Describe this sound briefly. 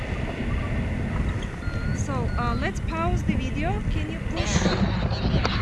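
Airflow buffeting the microphone of a handheld action camera in flight under a tandem paraglider: a steady low rushing with short snatches of voices over it.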